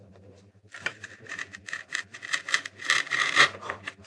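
Small woodcarving knife cutting into a wooden printing block: a run of short, irregular scratchy cuts starting about a second in and stopping near the end.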